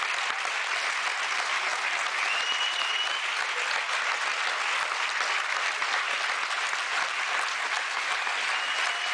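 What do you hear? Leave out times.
A large audience applauding heavily, with a couple of brief calls rising above the clapping.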